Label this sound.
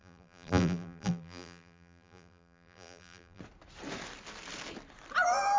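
boy's yell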